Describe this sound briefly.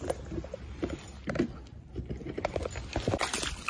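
A trout being landed in a mesh landing net and set down on wet grass.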